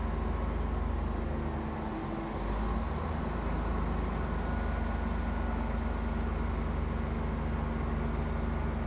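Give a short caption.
Komatsu PC1250 hydraulic excavator's diesel engine running steadily and loudly.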